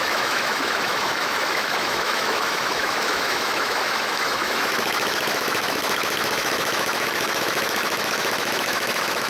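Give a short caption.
A steady rush of water.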